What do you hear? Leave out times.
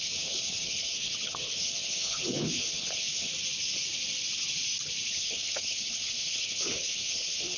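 Steady, high, even hiss of an insect chorus in the woods, with a few faint, short clicks and knocks of food being handled and eaten by hand.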